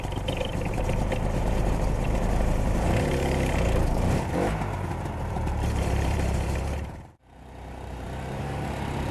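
Ski-Doo Elan snowmobile's two-stroke engine running and revving while towing a sled. About seven seconds in, the sound cuts out for a moment, then the engine is heard again a little quieter.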